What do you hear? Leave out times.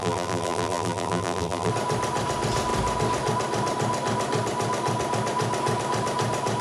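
CNY E900 portable embroidery machine stitching a design.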